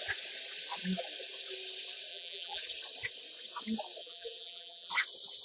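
Gravity-feed paint spray gun hissing as compressed air atomizes primer, renewing with a sudden louder burst each time the trigger is pulled, three times in the second half.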